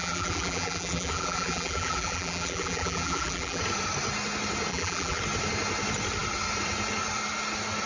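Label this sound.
hand mixer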